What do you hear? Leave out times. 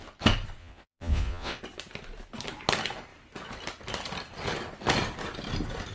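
Clear plastic parts bag crinkling and rustling as hands open and handle it, with many small sharp crackles.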